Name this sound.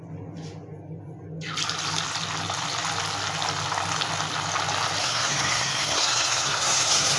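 frying food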